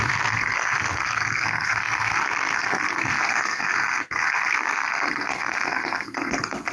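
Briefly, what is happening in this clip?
Rain falling on an umbrella held overhead, a steady dense hiss of drops.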